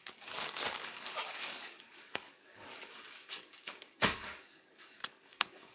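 Clear plastic bag of TV accessories crinkling as it is handled. Then a few sharp knocks and clicks follow, the loudest about four seconds in.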